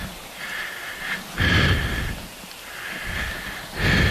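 A man breathing hard, two loud heavy breaths about two and a half seconds apart, from the effort of manhandling a loaded motorcycle.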